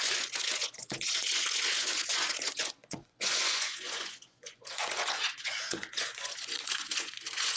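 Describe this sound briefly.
Foil-wrapped baseball card packs being handled and shifted in a stack, a loud crinkling and rustling of the foil wrappers that comes in long stretches with brief pauses.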